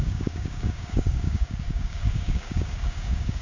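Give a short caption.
Wind buffeting the camera microphone in irregular gusts, under a steady hiss of cross-country skis gliding along a groomed track.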